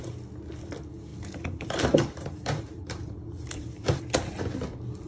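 Raw chicken thighs being handled and set into a plastic bowl: soft scattered taps, knocks and clicks, the loudest about one and a half seconds in and again around three and a half seconds in, over a faint steady hum.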